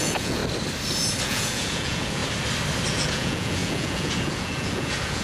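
Freight train's last cars rolling past on the rails, a steady rumble of steel wheels with faint, brief wheel squeal now and then.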